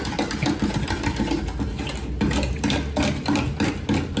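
A spoon stirring in a glass of water, clinking against the glass in quick, even strokes, about four a second, while table salt is mixed in to dissolve.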